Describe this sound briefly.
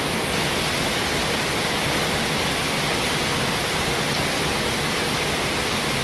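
A steady, even rushing hiss that does not change, with no separate sounds in it.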